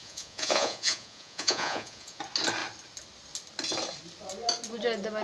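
Metal spatula scraping and stirring rice, carrots and peas against the bottom of an aluminium pressure cooker to mix in turmeric and salt, about one stroke a second. A short voice-like sound about four and a half seconds in.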